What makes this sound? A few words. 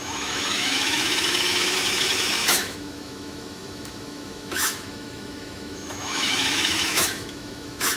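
servo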